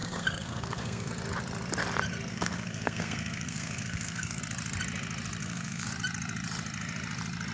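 Tractor engine running at a steady pace as it tows a lawn roller.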